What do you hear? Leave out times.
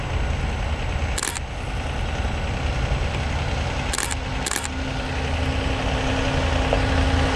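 Fire engine approaching with its engine running, growing steadily louder.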